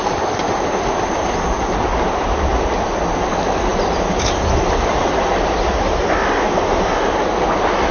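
Steam locomotive C57 180 working toward the listener as a steady, even rumble and hiss, growing slightly louder.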